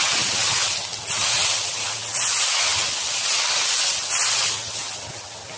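Leaf rake dragging through dry leaves and dirt: a series of rustling, scratchy strokes, about one a second.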